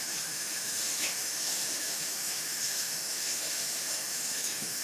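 Kitchen tap running steadily into a sink, a constant hiss of water that is shut off right at the end.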